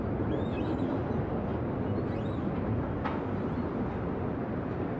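Steady hum and rush of a moving escalator and the mall around it, with a few faint high squeaks in the first half.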